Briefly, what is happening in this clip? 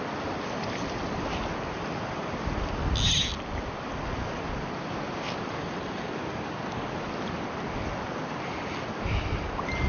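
Fast river current rushing over rocks in a shallow run, a steady even rush of water.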